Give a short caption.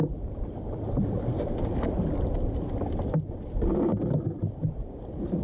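Wind buffeting the microphone in an open wooden rowboat, with scattered knocks and rustles as a sardine gill net is hauled in over the gunwale and shaken out into the boat.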